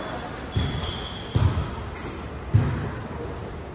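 Indoor volleyball play: three dull thuds of the ball, roughly a second apart, with short high squeaks of shoes on the court floor.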